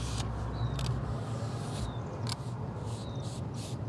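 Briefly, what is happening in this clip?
Small trowel scraping and pressing wet lime mortar into a patch on a limestone wall, a string of irregular rough scrapes with the odd short squeak, over a steady low hum.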